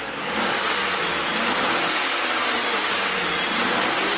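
A fully warmed-up Chevrolet 5.3 L LM7 V8 (iron block, aluminum heads) in a 2001 Suburban, revved up and held at about 3,000 rpm, heard from inside the cab. It gets louder over the first half-second or so, then holds steady.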